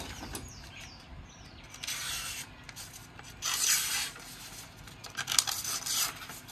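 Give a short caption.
A sheet of paper rustling and being sliced by a kukri's edge in several short scraping strokes, as a test of the blade's sharpness.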